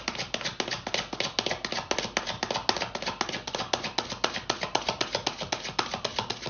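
Tarot deck being shuffled by hand: a rapid, even patter of cards slapping together, about seven a second.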